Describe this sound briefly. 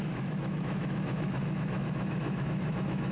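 Floatplane engine running, heard from inside the cabin.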